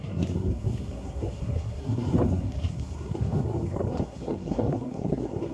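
Wind buffeting the microphone: a low, uneven rumble that swells and fades, with a few faint clicks.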